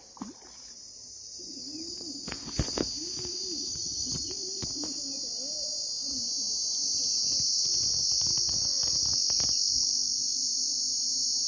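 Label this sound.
insects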